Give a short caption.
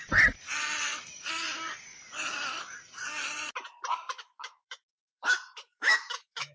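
Black-crowned night heron calls: harsh, croaking squawks in quick succession.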